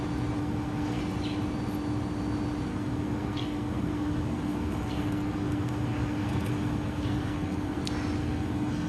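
Steady background hum with one constant mid-low tone, with faint short high chirps every couple of seconds.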